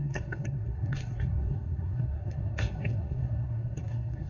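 Chewing and wet mouth sounds of a person eating noodles in meatball soup, with a few sharp clicks scattered through.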